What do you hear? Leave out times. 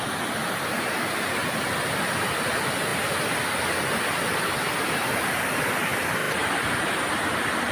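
Whitewater of a steep mountain torrent rushing over boulders: a loud, steady rush of water noise.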